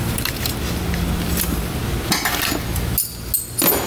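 A few sharp metallic clicks and clinks of a hand tool working the timing belt tensioner's center screw as it is tightened, over a steady low hum.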